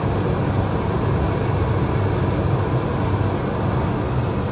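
Loud, steady whooshing rumble with a low hum, like a fan running.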